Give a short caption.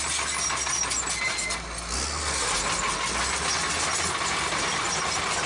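Shantui bulldozer's diesel engine running steadily as it works.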